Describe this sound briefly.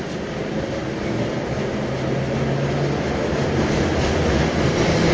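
A 71-619 (KTM-19) tram running along its street tracks, heard from inside the passenger cabin: a continuous rumble of wheels on rails.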